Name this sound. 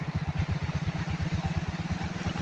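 motorcycle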